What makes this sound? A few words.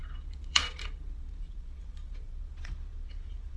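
side cutters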